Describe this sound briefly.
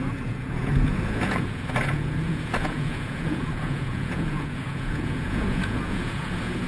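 Snowmobile engine running at trail speed, heard from the rider's seat, its pitch rising and falling as the throttle changes, with wind buffeting the microphone in several short gusts.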